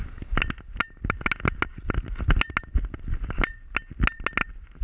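Metal clinks and rattles from a Pointer's collar and back-mounted camera harness as the dog runs, over a low rumble of movement and wind on the microphone. The clinks come in irregular clusters, a few of them ringing briefly.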